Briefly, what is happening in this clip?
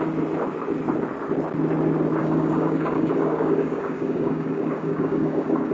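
In-cabin sound of a Mitsubishi 3000GT VR-4's twin-turbo V6, fitted with upgraded 19T turbochargers, driving on the freeway.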